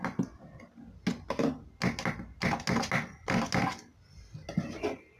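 Irregular knocks and taps, a dozen or so, from a planter box being turned over and handled while its drainage hole is searched for.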